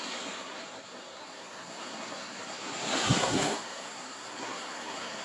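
Small Baltic Sea waves lapping and washing up a sandy shore, a steady rush of water with a louder surge about three seconds in.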